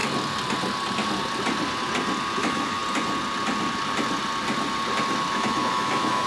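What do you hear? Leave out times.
Working wooden model of a water-powered sawmill running: a steady, fast rattling clatter of its wooden mechanism with a constant whine over it.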